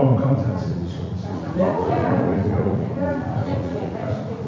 white stones cafe - White Stones Cafe - retracing Joe's footsteps around Portland
This was a destination I especially wanted to visit because fellow aporee comrade Joe Stevens made a recording here. I have a personal project that involves recording the sounds of Portland and I sought some guidance in this matter within Joe's catalogue of aporee uploads. I have added in some places of my own on this trip, but Joe's recordings have been a kind of compass, a starting point from which to enter into the sonic textures of the island. Joe was known to many in our community and sadly passed away last year... I like remembering him in the places where he went to make recordings and sitting in the same places where he went. I like to think that he also sat and drank coffee and listened to the tinny little speakers, the boomy acoustics, the traffic outside, the milk frother hissing, the change in the till at White Stones Cafe.